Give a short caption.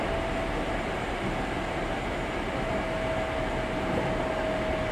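Running sound inside a Hankyu 6300 series electric train car: the whine of the traction motors and gears rises steadily in pitch as the train gathers speed.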